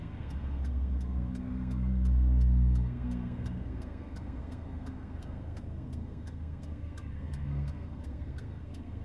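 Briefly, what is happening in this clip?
Inside a stationary car in traffic.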